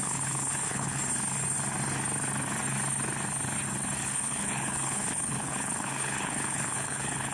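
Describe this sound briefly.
Agusta A109K2 helicopter running on the ground ahead of takeoff: its twin turboshaft engines give a steady high whine over the low drone of the rotor.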